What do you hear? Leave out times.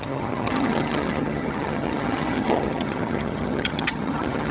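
Steady wind noise on the microphone, rising and falling as the camera moves about.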